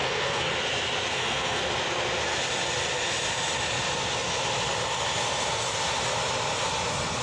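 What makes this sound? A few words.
jet engine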